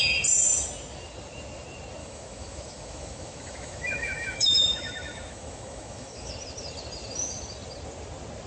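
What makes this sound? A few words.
bird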